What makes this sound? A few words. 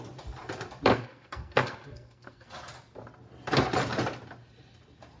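kitchen clatter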